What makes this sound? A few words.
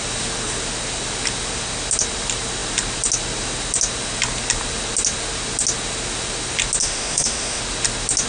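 computer mouse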